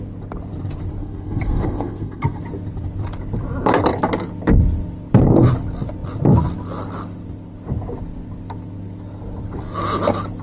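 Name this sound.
fishing reel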